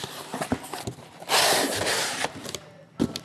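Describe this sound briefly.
A taped cardboard shipping case being opened by hand.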